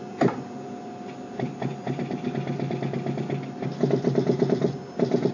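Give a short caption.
Seeburg Model K player piano note stack's pneumatics firing under vacuum in rapid, even repetition, a fast clatter of valves and striker pneumatics. It comes in two long runs.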